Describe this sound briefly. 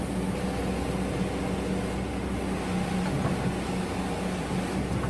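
Hydraulic excavator's diesel engine running steadily with a constant low hum while the machine works, loading fill soil into a dump truck.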